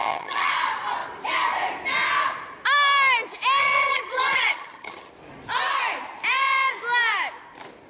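Cheerleading squad shouting a cheer in unison: a rhythmic run of loud group shouts, each word pitched up and then dropping. The longest, loudest calls come about two and a half to four and a half seconds in.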